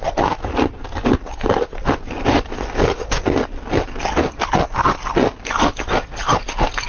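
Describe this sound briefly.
Ice being bitten and chewed close to the microphone: a dense, continuous run of sharp crunches.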